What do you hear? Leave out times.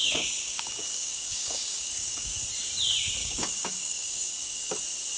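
Steady high-pitched drone of insects in the forest.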